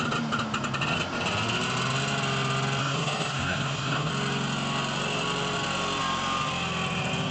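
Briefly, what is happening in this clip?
1989 Arctic Cat Jag 340 snowmobile's two-stroke twin engine running just after a cold start, its pitch rising and falling with the throttle as the sled is ridden away and fades. After a break it comes back louder as the sled passes close by.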